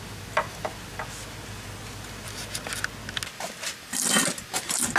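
A few faint clicks of small metal U-joint bearing caps being handled against a wooden board, then loud bursts of rustling, handling noise about four seconds in and again near the end.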